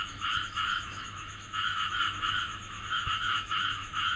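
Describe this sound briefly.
Frogs croaking in a pond.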